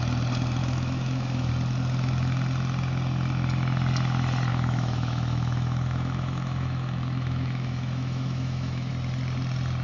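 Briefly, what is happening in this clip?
1980s Allis-Chalmers T816 garden tractor running steadily while mowing, with its 48-inch mower deck engaged.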